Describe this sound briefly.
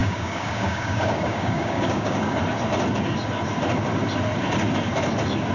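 Interior running noise of a Hankyu new 1000 series electric multiple unit at speed: a steady rumble of wheels on rail with a few sharper clacks from the track.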